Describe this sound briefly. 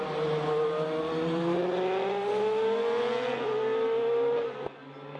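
Le Mans prototype race car engines accelerating hard out of a corner, the note climbing steadily in pitch.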